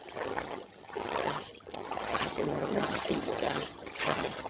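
Small pike thrashing and splashing in shallow water as it is reeled in on a spinning rod, an uneven run of sloshing splashes.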